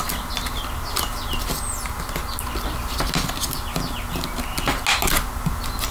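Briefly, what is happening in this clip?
Sparse small clicks and taps as ribbon-cable connectors are pressed and snapped into place on a 2012 Nexus 7 tablet's circuit board, over a faint steady hum.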